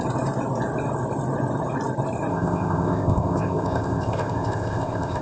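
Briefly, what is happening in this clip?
Steady low hum of kitchen room tone.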